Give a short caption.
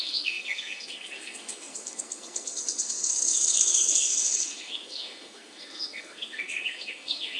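Songbirds singing.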